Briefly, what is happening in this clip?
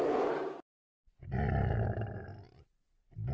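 A cat's drawn-out meow that rises and falls in pitch.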